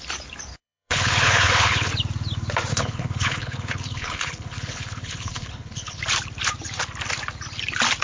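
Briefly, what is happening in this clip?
Hands washing small raw fish in a plastic colander dipped in water.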